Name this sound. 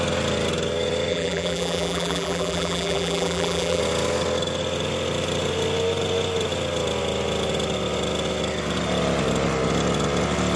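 RC car engine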